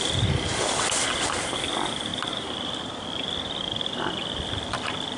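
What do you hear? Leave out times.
A chorus of frogs calling from a pond.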